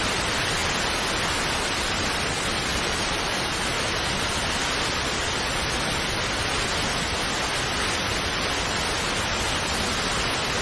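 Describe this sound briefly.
Large river waterfall in heavy flow: a steady, unbroken rush of water pouring over rock ledges, even in level throughout.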